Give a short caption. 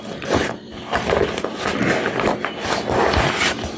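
Brown paper mailer envelope rustling and crinkling as it is handled and opened by hand.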